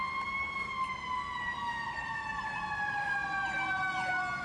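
Emergency vehicle siren: a long wail that peaks just after the start and then slowly falls in pitch. A faster, repeating up-and-down yelp joins it from about one and a half seconds in.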